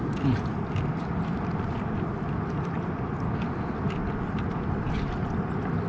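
Striped bass frying in oil on a disco (plow-disc griddle): scattered small crackles and pops over a steady low rushing noise.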